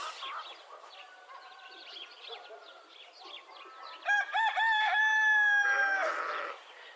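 A circular saw cutting wood stops about half a second in. About halfway through, a rooster crows once: a few short rising notes, then one long held note that drops away at the end.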